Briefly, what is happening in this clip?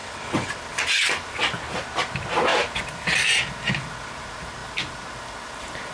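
Irwin Quick-Grip bar clamps being set and tightened on glued maple blocks.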